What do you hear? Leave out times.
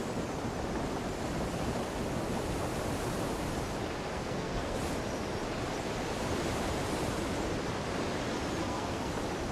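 Ocean waves and wind.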